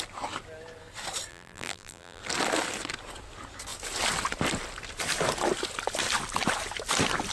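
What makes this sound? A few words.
footsteps in snow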